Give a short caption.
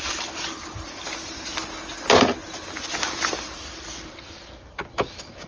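A car's plastic air-filter housing being handled and refitted: scattered light clicks and taps.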